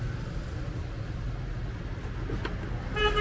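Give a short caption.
Street traffic with engines running, a vehicle horn tooting, and voices in the background.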